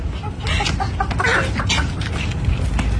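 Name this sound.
dog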